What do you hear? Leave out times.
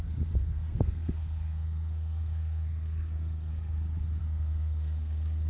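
Heavy diesel engine of earthmoving machinery running at a steady pitch.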